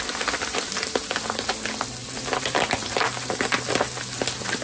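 Kraft-paper pouch of dried spice mix being shaken and opened, with irregular crinkling and rattling, over the crackle of asparagus frying in oil in a pan.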